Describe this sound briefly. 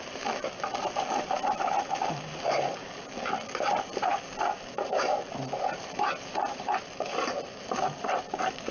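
A spoon scraping and stirring in a small metal saucepan of food frying on a camping stove, with a sizzle under quick, irregular strokes.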